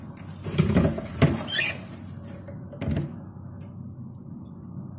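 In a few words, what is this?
birdcage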